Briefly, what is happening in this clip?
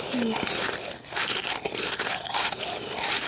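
Powdery refrozen ice being chewed close to the microphone: a continuous run of rapid, small, crisp crunches.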